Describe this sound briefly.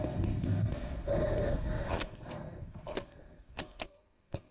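Paintball markers firing a string of about twenty sharp single pops at uneven spacing, sometimes two or three in quick succession.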